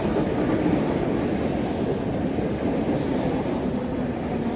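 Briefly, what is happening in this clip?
ET2M electric commuter train arriving at a platform and slowing to a stop, its wheels running on the rails.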